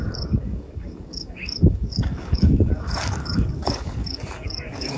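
Insect chirping in short, high-pitched pulses, about two to three a second, over a low rumble of wind and handling. A single sharp thump just under two seconds in.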